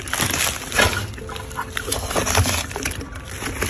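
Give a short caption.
Galvanized metal chicken waterer being twisted and worked against its base pan, which is frozen up with droppings: metal scraping and knocking.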